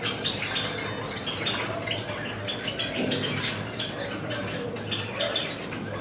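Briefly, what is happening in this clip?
Small cage birds, among them Java sparrows, chirping: many short high chirps overlapping, with a few sharp clicks.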